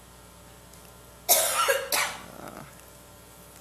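A person coughing twice in quick succession about one and a half seconds in, over a low steady room hum.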